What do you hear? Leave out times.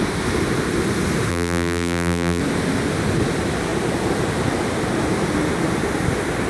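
Ocean surf breaking and washing up onto a sandy beach: a steady rushing noise without pause.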